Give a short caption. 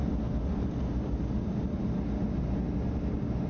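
Sanriku Railway diesel railcar drawing into a station.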